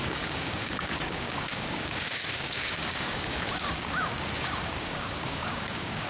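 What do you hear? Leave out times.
Dry leaf litter crackling and rustling as a hunter handles a downed white-tailed deer on the forest floor.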